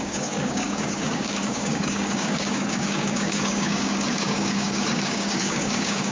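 Automatic gold chain-making machine running as it forms side anchor chain: a steady motor hum with light mechanical clicks from the forming head.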